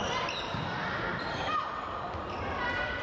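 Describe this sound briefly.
Volleyball match in a large sports hall: players and supporters shouting and cheering, with the ball striking hands and floor. Everything echoes around the hall.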